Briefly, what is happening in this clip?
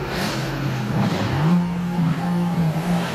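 Car engine revving.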